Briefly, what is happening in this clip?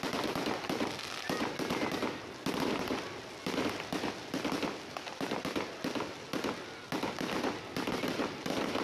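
Fireworks display going off in a rapid, continuous string of bangs and crackles from bursting shells.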